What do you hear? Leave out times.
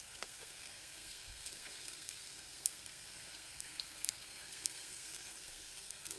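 Small urad dal and rice flour bondas deep-frying in hot oil in an iron kadai, a steady sizzle as they are fried until browned and crisp. A few light clicks of a slotted steel spoon stirring them against the pan.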